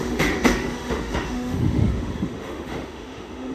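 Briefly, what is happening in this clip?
New York City Subway R160 train pulling out of the station. Its motors give a high whine that changes pitch in steps, over the rumble of the cars and sharp clicks of wheels over rail joints.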